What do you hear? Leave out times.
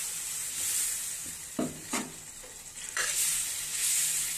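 Spiny gourd and masala sizzling in an iron kadhai as water is added, while a steel spatula stirs and scrapes against the pan.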